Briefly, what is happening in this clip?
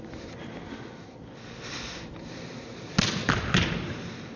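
Volleyball wall-hitting drill.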